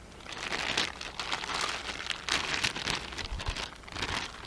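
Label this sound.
plastic bag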